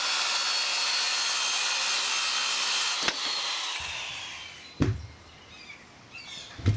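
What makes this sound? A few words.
circular saw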